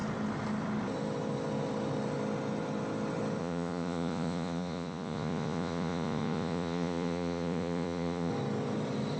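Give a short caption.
John Deere 75D excavator's diesel engine idling steadily.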